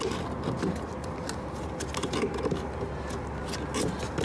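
Scattered small clicks and knocks of hands working a little pin back into an open metal alarm panel, done one-handed.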